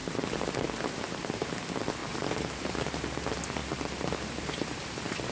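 Steady rain falling, with many sharp, close drop hits over an even hiss.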